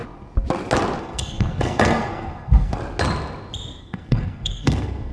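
Squash rally: a series of sharp knocks every half second or so as rackets strike the ball and it smacks off the walls. Short high squeaks come from the players' court shoes on the wooden floor.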